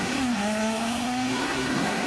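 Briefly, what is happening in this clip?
Ford Super Duty diesel drag truck launching and accelerating hard down the strip.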